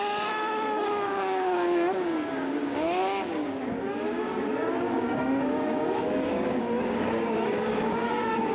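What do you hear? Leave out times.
Carcross buggies racing, their motorcycle engines revving high, the pitch climbing through each gear and dropping as they shift and lift for corners. More than one engine is heard at once, their pitches crossing.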